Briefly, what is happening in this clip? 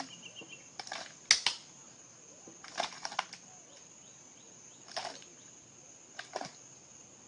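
Alligator crunching prey in its jaws.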